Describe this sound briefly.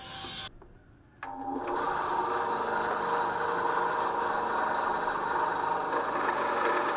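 Small benchtop band saw running with a steady whine and cutting a short round length of branch wood.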